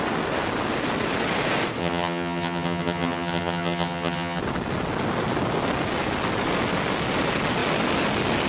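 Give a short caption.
Freefall wind rushing over a skydiver's helmet-camera microphone: a steady, dense roar of air noise.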